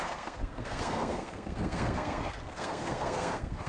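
Wind buffeting a GoPro microphone during a fast downhill ski run, mixed with skis scraping and hissing over groomed snow, rising and falling with the turns.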